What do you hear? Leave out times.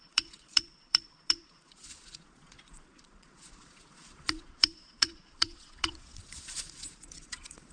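Hammer blows driving in a stake to anchor a beaver trap.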